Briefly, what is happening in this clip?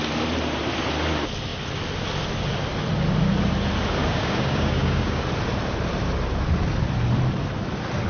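Off-road SUVs driving through a shallow water crossing, with water rushing and splashing around the wheels and the engine rumbling underneath.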